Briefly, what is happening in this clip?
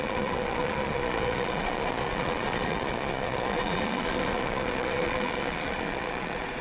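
Double-deck electric suburban train running through the station on a far track.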